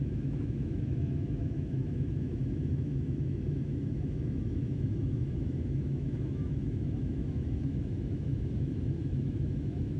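Steady cabin noise of an Airbus A320-family jet in flight, the engines and airflow making a constant low rumble with no change in level.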